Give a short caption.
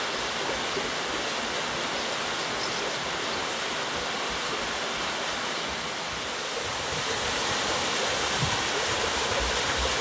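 Steady rush of water falling through a turning wooden water wheel and splashing into its channel.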